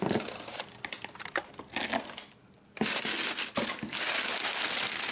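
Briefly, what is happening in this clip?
Cardboard box flaps being folded open and brown kraft packing paper crinkling as it is handled. The noise comes in two spells.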